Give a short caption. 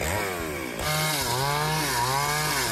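Two-stroke petrol chainsaw cutting into a log.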